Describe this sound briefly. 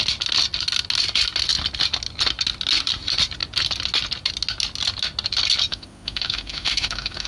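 Hard plastic parts of a DX PatKaiser combining robot toy clicking and rattling in quick runs as hands take it apart and fit the pieces back together.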